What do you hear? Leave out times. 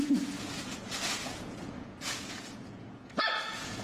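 Puppy yapping.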